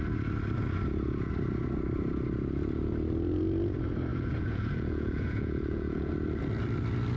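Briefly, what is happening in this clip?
SSR pit bike's single-cylinder four-stroke engine running under way, heard close up from the bike itself, its revs rising and falling again and again with the throttle.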